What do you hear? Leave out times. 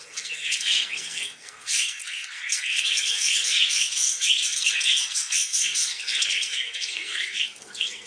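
A flock of budgerigars chattering and warbling without a break, a dense mix of quick chirps and clicks.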